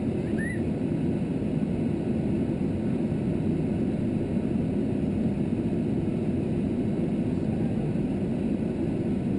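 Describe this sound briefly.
Steady engine and airflow noise of an aircraft in flight, heard inside the cockpit, a loud even rush with no change in level.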